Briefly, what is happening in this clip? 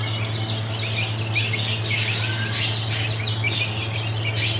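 A flock of 13-day-old chicks peeping continuously, many high chirps overlapping with no pause, over a steady low hum.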